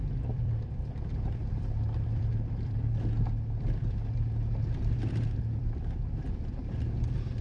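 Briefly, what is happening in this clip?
Vehicle running at low speed on a rough gravel dirt road, heard from inside the cabin: a steady low engine and tyre rumble with scattered knocks and rattles from the bumps.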